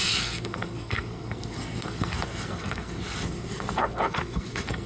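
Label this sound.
paper rubbing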